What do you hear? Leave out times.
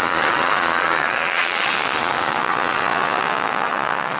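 Road traffic.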